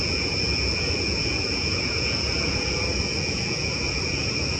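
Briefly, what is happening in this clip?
Steady chorus of night insects, two unbroken high pitches, one above the other, with a low rumble beneath.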